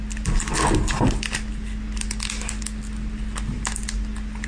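Foil wrapper of a Pokémon card booster pack crinkling and crackling in the fingers as its sealed top is worked open: a scatter of faint small clicks and rustles.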